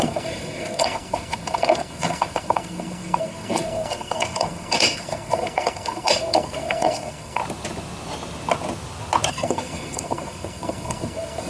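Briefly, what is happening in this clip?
Scattered small clicks and light plastic knocks, with a few sharper clicks, as wiring connectors are pushed back into place and the wires tucked into the base of an Electrolux heat-pump condenser dryer.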